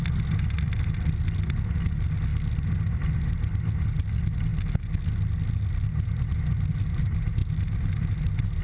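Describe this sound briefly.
Piper PA-28-161 Warrior III's 160 hp Lycoming O-320 engine and propeller running steadily, heard from inside the cockpit as a constant low drone.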